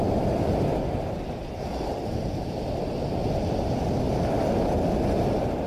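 Sea surf breaking and washing up a sandy beach, swelling louder twice, with wind rumbling on the microphone.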